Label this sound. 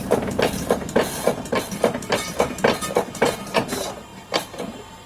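hydraulic press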